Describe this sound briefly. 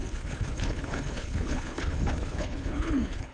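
Electric mountain bike ridden over a rough dirt and rock trail: a steady rumble of tyres and wind on the microphone, with frequent knocks and rattles from the bike over rocks.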